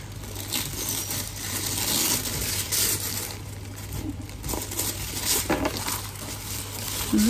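Tissue paper rustling and crinkling in irregular bursts as it is pulled back and unfolded from inside a shoe box. A short wavering hum of a voice comes near the end.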